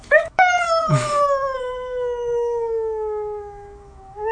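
Husky howling as a greeting to its owner coming home: two short yips, then one long howl that slides slowly down in pitch for about three and a half seconds, and a new howl rising near the end.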